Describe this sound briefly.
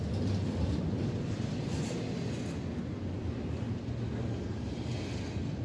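Norfolk Southern intermodal freight train's double-stack container cars rolling past close by: a steady rumble of steel wheels on rail with repeated knocks and clicks throughout.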